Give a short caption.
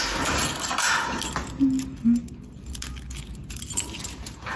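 A bunch of keys jangling as a key is worked in and pulled from the lock of an old metal door.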